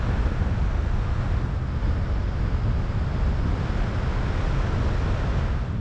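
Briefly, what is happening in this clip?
Wind rushing over the microphone in paraglider flight.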